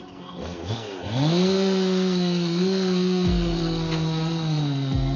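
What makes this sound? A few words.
engine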